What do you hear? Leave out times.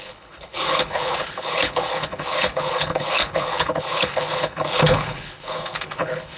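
A Bark River Wilderness Explorer knife in CPM Cru-Wear steel sawing back and forth through rope under a weighted cutting rig, a quick run of rasping strokes.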